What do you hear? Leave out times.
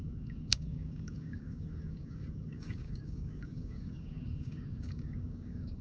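Kayak being paddled: a sharp knock now and then, as the paddle strikes the plastic hull, over a low steady hum, with faint bird chirps.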